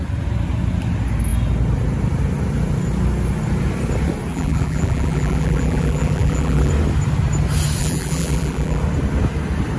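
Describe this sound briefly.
Motorcycle riding in city traffic: the bike's engine running under a steady rush of road noise, with cars and trucks around it.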